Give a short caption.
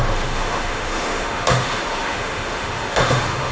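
Egg noodles and Chinese broccoli sizzling in a wok as their dark soy braising sauce cooks down and is nearly all absorbed.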